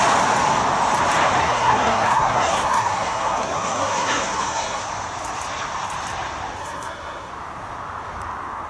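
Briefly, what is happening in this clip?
Twin turbofan engines of an Embraer E-Jet airliner on final approach.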